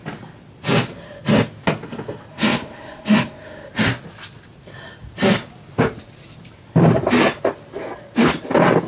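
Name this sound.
blowing breath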